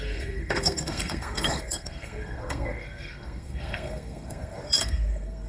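A few light clicks and clinks of small objects being handled at a work table, the loudest about four and a half seconds in.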